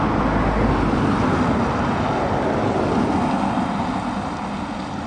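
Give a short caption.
Road traffic passing on a wet road: tyre hiss and engine noise from vans, cars and heavy trucks moving in a slow convoy.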